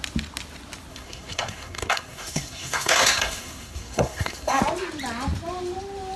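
Scattered light clicks and knocks of handling, with a brief rustle about three seconds in and a sharper click just after four seconds, as a small dog in a diaper moves on a wooden floor and the phone is picked up. A short hum of a woman's voice near the end.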